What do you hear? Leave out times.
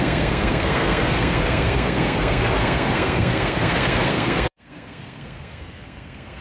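Strong wind and heavy rain as a steady rush.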